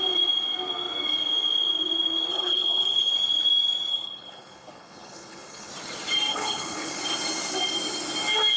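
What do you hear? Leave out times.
Steel wheels of a CLRV (Canadian Light Rail Vehicle) streetcar squealing as it rounds the curved track of a turning loop.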